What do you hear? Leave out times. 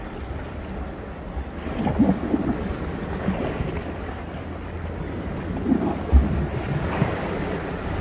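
Sea waves breaking and washing on the shore in a continuous surging wash.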